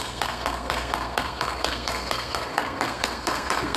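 One person clapping hands in a steady, even rhythm of about four claps a second.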